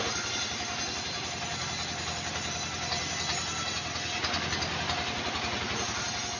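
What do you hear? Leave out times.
Engine-driven vertical band sawmill running steadily, with its band saw cutting timber in repeated passes.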